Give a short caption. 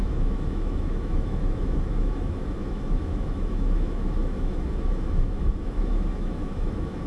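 Car driving at low speed, heard from inside the cabin.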